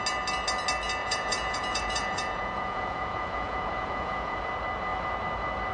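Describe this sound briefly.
Dutch level-crossing warning bells ring in rapid, evenly repeated strikes.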